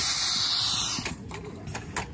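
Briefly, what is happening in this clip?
A pneumatic Halloween prop firing: a sharp knock.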